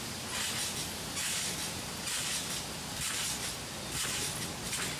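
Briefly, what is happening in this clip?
Trampoline being bounced on at a distance.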